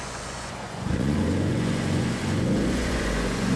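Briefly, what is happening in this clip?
A 2006 Mazda Miata NC's four-cylinder engine blipped through its exhaust several times, each rev rising and falling back to idle; it still has its original header, before the Tomei header is fitted.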